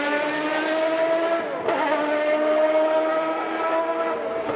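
Race car engine running at high revs, its pitch holding high and slowly rising, with a short dip about one and a half seconds in and a slight fall near the end.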